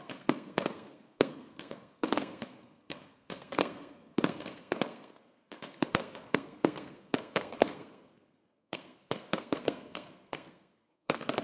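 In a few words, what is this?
fireworks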